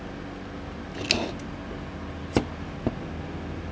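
Hands handling test leads and a clamp meter on a workbench: a short rustling scrape, then two sharp plastic clicks a half-second apart, over a steady low hum of running equipment.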